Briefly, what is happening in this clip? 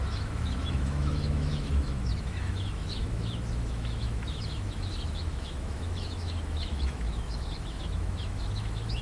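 Small birds chirping over and over, many short high calls.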